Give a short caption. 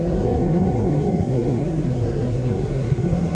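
Steady cabin noise of a Boeing 777 climbing after takeoff: its GE90 jet engines and the airflow make a loud, even rumble with a few steady hums on top.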